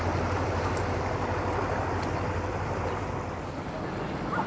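A motor boat's engine running with a steady low hum that fades away after about three seconds, over a wash of water and wind noise.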